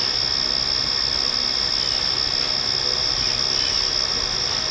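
A steady, high-pitched chorus of crickets chirring without a break. Near the end, a man's voice comes in with a long, falling drawn-out sound.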